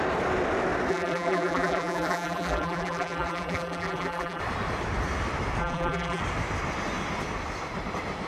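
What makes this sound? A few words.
freight train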